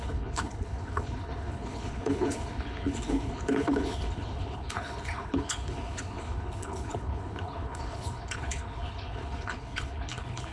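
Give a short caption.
Two people slurping and chewing jjajangmyeon noodles in black bean sauce, with scattered short wet slurps.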